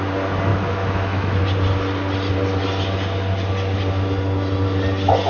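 Steady droning sound-installation texture: a low hum with many held tones stacked above it, unchanging throughout. A brief higher sound cuts in about five seconds in.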